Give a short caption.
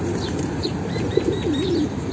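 Feral rock pigeons cooing.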